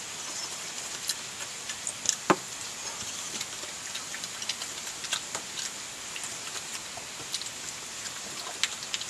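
European badger eating chips: irregular soft clicks and smacks of chewing and snuffling at the food, with one louder click about two and a half seconds in, over a steady hiss.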